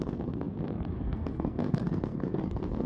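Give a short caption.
Aerial fireworks display: a dense, continuous low booming of shell bursts, with many sharp cracks and crackles throughout.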